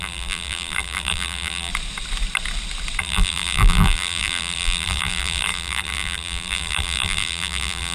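Mountain bike clattering down a rough dirt trail: irregular sharp rattles and knocks from the bike as it hits bumps, over a steady low rumble, with a heavy thump about three and a half seconds in.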